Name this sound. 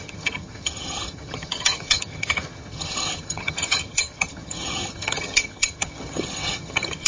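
pipe threader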